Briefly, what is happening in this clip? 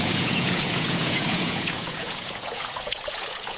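Fountain water trickling and pouring into a shallow stone pool.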